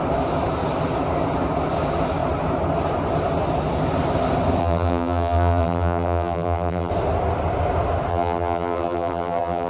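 Singapore MRT subway car running, heard from inside the cabin: a steady rumble of wheels on track with a constant whine over it.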